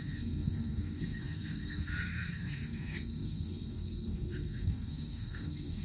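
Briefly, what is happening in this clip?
Steady, high-pitched drone of insects, with scattered bird chirps and a low rumble underneath.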